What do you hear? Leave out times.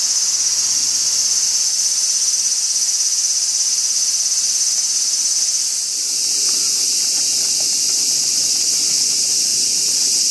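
Summer cicadas droning in a steady, loud, high-pitched chorus, with two brief dips where the sound shifts slightly.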